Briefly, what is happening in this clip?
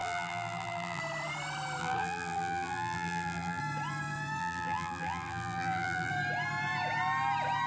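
Sirens of several passing fire trucks and other emergency vehicles wailing together, their pitches rising and falling out of step with one another, over a steady low engine rumble.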